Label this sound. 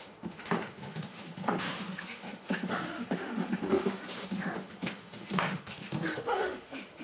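puppy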